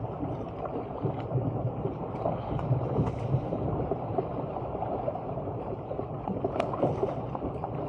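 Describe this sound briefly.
Water rushing and splashing along the hull of a Stealth 475 fishing surfski paddled at speed, with paddle-stroke splashes and spray hitting the boat-mounted camera. The wash is steady and loud throughout.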